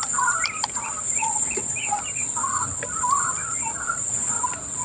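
Birds calling in short, scattered chirps throughout, over a steady high-pitched insect drone.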